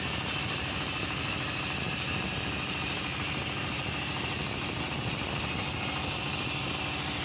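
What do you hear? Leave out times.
Sawmill band saw running and cutting a teak (segun) plank: a steady mechanical drone with a constant high whine.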